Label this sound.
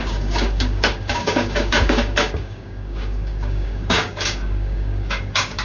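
microwave oven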